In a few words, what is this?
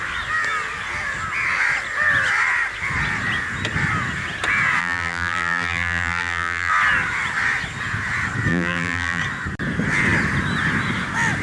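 crow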